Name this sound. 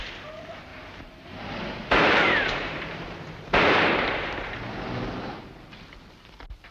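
gunshot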